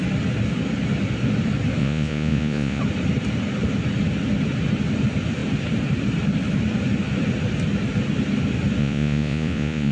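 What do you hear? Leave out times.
Steady in-flight cabin noise of an Embraer E195-E2 heard from a window seat by the wing: a low rumble of airflow and the jet's Pratt & Whitney PW1900G geared turbofans.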